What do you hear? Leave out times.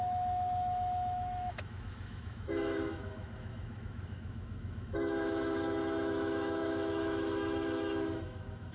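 Norfolk Southern diesel locomotive's air horn sounding the grade-crossing signal as the train approaches: long, long, short, long, over the steady low rumble of the engine.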